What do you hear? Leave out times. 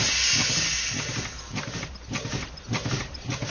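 Truck air brakes being fanned down with the engine off.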